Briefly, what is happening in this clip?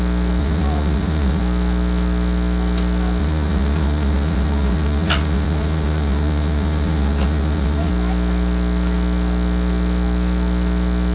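A loud, steady electrical hum with a buzzy edge runs throughout. A few sharp cracks and knocks come from wooden boards being broken and handled.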